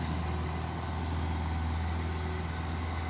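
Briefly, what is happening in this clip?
Compact tractor engine running steadily at low speed as the tractor drives an ice-resurfacing unit across the rink, with a constant low hum.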